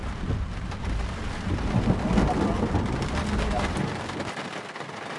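Thunder rumbling over rain on a vehicle's windows. The low rumble starts suddenly, builds for about two seconds, then fades toward the end.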